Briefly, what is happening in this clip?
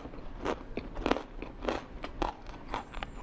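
Close-miked biting and chewing: a person crunches through firm chunks pulled off wooden skewers, in an irregular run of crisp crunches throughout.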